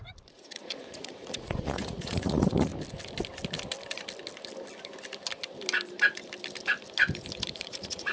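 Light clicks and rattles of hand work on parts on top of a stopped V6 engine, such as spark plug wire boots and the coil. A few short animal calls sound in the background in the last two seconds.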